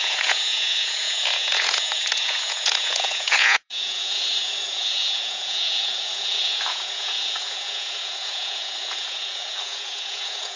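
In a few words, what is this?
handling noise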